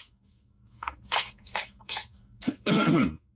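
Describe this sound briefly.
Metal spoon clinking and scraping against a ceramic bowl in quick, irregular strikes while stirring chopped pico de gallo.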